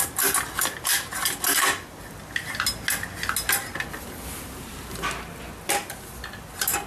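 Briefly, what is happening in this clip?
Sharp clicks and clatter of a long-handled, T-grip weed puller being handled and worked.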